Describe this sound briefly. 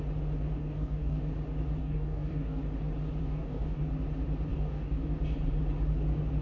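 A 1-ton box truck's engine heard from inside the cab, running steadily while stopped in traffic.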